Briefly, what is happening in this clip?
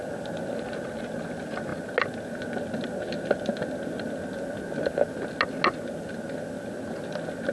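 Underwater ambience picked up by a submerged camera.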